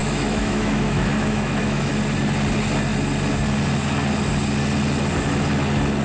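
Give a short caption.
Agusta A109 twin-turbine helicopter running on the ground with its main rotor turning: a loud, steady turbine and rotor hum of constant pitch, holding at idle without spooling up or down.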